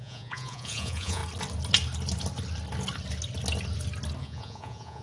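Kitchen tap running onto fresh paneer curds in a plastic strainer, the water splashing through into the sink as the curds are rinsed. The flow picks up about a second in and eases off near the end.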